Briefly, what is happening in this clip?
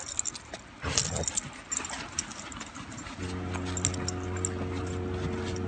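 Two puppies, a Golden Retriever and a Groenendael, play-fighting in snow: scuffling and paws crunching in the snow, with a few short low growls.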